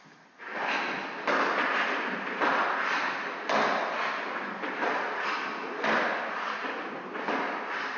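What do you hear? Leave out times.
Hockey puck passed back and forth between two sticks.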